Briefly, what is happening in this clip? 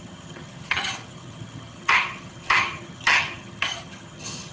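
Chef's knife chopping on a wooden cutting board.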